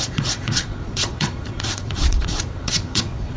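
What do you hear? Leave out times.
Hands handling and pressing folded cardstock while gluing it.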